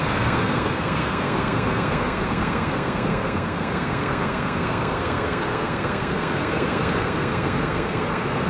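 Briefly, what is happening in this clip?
Ocean surf breaking over a shallow reef.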